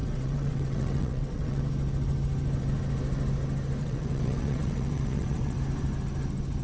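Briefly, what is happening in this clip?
Helicopter in flight: engine and rotor making a loud, steady drone with a strong low hum.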